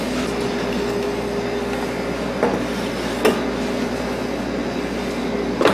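Steady hum of kitchen equipment with two low tones in it. Over it come three sharp knocks of kitchen tools on a steel worktable, the first about two and a half seconds in, the next soon after, and the loudest near the end, as the pastry is rolled and the tart pan handled.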